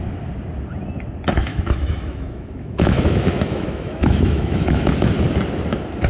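Aerial firework shells bursting: a few sharp bangs about one and a half seconds in, then a heavier string of booms from about three seconds on, each echoing briefly.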